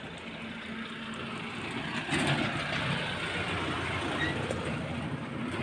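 Traffic noise from a road vehicle passing close by on a highway. The noise swells to its loudest about two and a half seconds in and stays up after that.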